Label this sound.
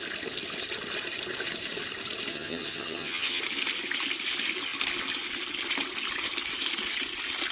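running water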